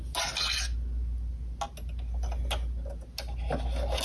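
Scattered light clicks and taps from hands working the Singer Simple 3337 sewing machine at its presser foot and needle plate, drawing the bobbin thread up. There is a small cluster of clicks in the first second and more near the end, over a faint steady low hum.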